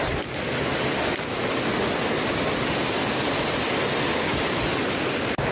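Steady, even rushing of a fast river running high in flood.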